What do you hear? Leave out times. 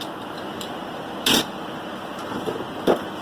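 Two sharp clicks of toy cars being handled against a wooden shelf.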